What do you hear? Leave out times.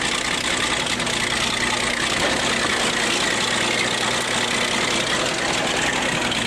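Crawler bulldozer's diesel engine running steadily as the machine drives onto a car and crushes it.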